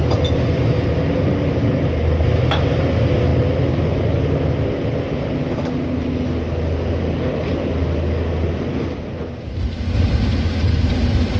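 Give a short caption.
Hydraulic excavator's diesel engine running steadily as the machine works.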